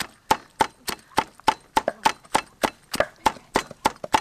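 Steel cleaver chopping dried red chillies on a thick round wooden chopping board: sharp knocks of the blade striking the wood, about three a second in a steady rhythm.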